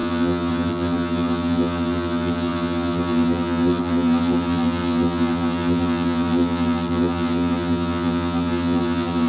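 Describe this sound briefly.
Strauch Mad Batt'r electric drum carder running steadily at reduced speed, its motor giving an even hum, while short dog hair is fed in by hand.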